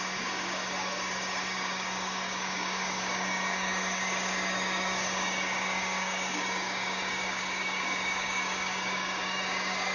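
Electric heat gun running steadily, blowing hot air to dry wet foam: an even rush of air over a steady low motor hum.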